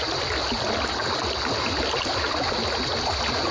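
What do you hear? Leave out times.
Outdoor ambience.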